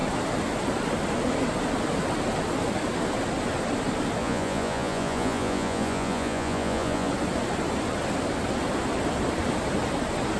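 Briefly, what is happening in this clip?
Steady rushing of river rapids, whitewater running fast over rocks.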